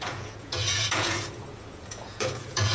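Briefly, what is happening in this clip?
Long metal stirring rod clanking and scraping against the inside of a stainless steel pot in irregular bursts as cheese curds are stirred in the whey during cooking.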